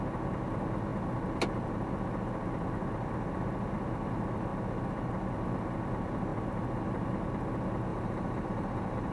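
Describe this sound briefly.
A stationary vehicle's engine idling steadily, heard from inside the cab.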